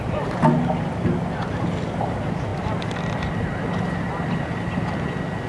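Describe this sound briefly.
Outdoor background noise with faint, indistinct voices.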